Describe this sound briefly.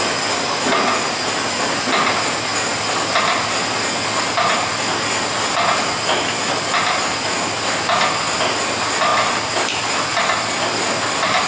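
The steam tug Cervia's reciprocating steam engine running on steam, its rods and cranks turning with a regular rhythmic knocking and clatter over a continuous hiss.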